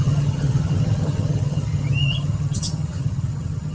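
Low, steady rumble of a motor running. A short rising squeak comes about two seconds in, followed by a brief high chirp.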